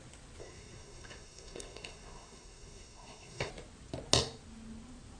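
A few faint taps and clicks of small makeup items being handled, then a clearer click and, about a second later, one sharp click.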